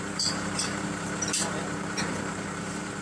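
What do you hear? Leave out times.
Sharp metallic clicks and clinks, about five scattered through.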